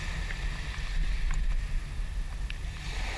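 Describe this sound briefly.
Wind buffeting the camera microphone in a steady low rumble, over small waves washing onto a sandy beach, with a few faint clicks.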